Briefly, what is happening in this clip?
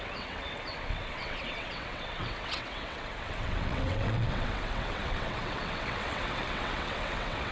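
Small outboard motor of an inflatable rescue boat running on the river, under a steady rush of flowing water.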